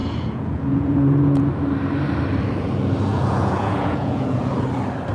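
Low, steady engine hum from distant traffic, swelling briefly a second or two in.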